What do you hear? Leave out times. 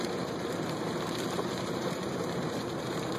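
Steady road noise heard inside a moving vehicle's cabin: engine running and tyres on wet pavement, with light rain.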